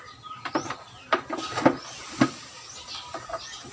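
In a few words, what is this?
rooster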